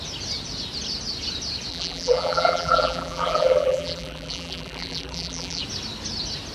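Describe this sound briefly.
Dawn chorus of many small songbirds, a dense, continuous high-pitched twittering and chirping.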